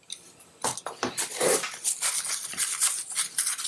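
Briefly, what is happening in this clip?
Small metallic clicks and clinks of a hex nut driver and the nut against a steel pistol slide as a front sight is screwed on and tightened.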